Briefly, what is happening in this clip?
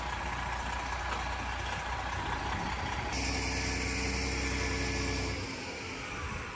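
Semi-truck driving, with a steady low engine drone and road noise.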